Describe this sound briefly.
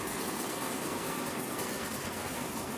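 Centrifugal de-oiling and de-watering machine.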